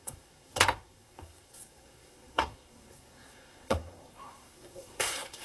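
Separate knocks and thuds as rolls of tape, a glue bottle and other items are picked up and moved off a CNC router's wooden wasteboard. There are about half a dozen knocks, and the loudest come about a second in and near the end.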